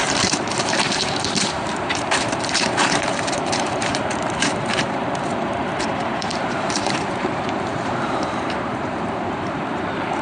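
A dog digging at ice-crusted snow, its paws and claws breaking the crust in irregular sharp crunches and clicks that thin out after about seven seconds.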